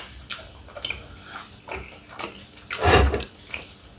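Light clicks and taps of fondue forks against the pot and plates, with chewing, as a meal of cheese fondue begins. One louder short rush of noise about three seconds in.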